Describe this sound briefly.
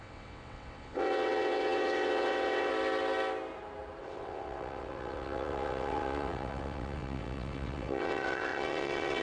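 A diesel freight locomotive's multi-chime air horn sounds four blasts as the train approaches, the crossing signal.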